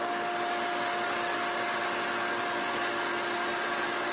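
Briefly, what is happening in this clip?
Leaf blower running flat out, blowing air with a steady whine.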